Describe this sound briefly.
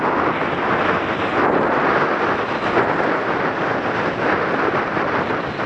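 Steady rushing noise of wind buffeting a helmet-mounted camera's microphone, mixed with skis hissing and scraping over groomed snow while skiing downhill at speed.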